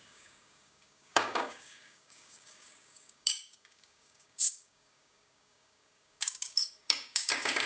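A glass set down on a wooden table with a knock, then a bottle opener prying the crown cap off a beer bottle: a sharp click and, about a second later, a short high pop. Near the end come a cluster of small metallic clicks and rattles.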